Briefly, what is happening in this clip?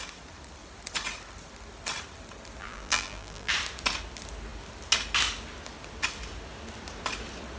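Garden hoe chopping and scraping into soil.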